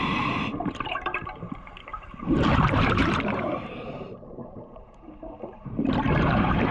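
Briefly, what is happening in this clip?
Underwater breathing through a scuba regulator.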